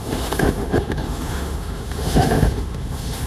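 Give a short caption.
Handling noise from a phone held in the hand: irregular rubs, scrapes and small knocks of skin and fingers against the phone near its microphone, over a low steady rumble.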